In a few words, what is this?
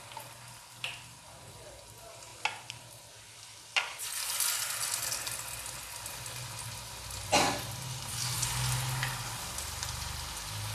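deep frying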